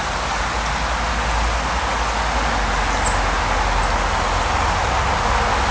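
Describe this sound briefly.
Steady rushing of a small stream's water, with a few faint high-pitched chirps over it.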